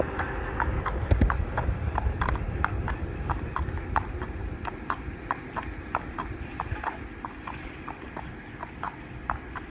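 Thoroughbred horse's hooves clip-clopping on asphalt at a walk, a steady beat of hoof strikes that grows fainter as the horse moves away.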